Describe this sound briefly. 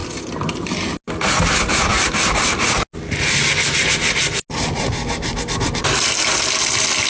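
A soapy stainless steel sink being scrubbed by hand, a rough rubbing over the metal in fast strokes.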